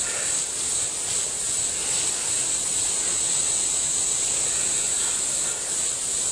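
Steady, high-pitched chorus of insects in autumn woodland. It breaks off for an instant near the end.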